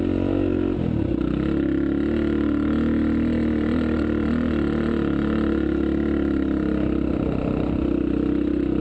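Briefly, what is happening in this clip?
Dirt bike engine running hard on the trail, its note rising and falling again and again as the rider works the throttle and gears, picked up close from a camera mounted on the bike.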